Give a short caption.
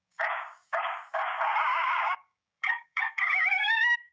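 Recorded coyote calls played back by a predator-call app: a series of short clips with barks and yips, the last a string of rising yipping cries.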